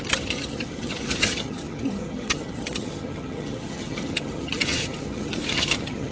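Steady road noise inside a moving car's cabin, with scattered crinkling and clicking of paper being handled in the hands.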